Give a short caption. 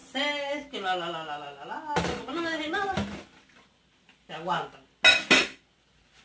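Dishes clinking and knocking in a kitchen sink as they are washed by hand, a few separate sharp knocks spread through.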